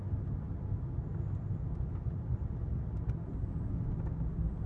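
Steady low rumble of an Amtrak California Zephyr passenger car rolling along the rails, heard from inside the car, with a few faint clicks.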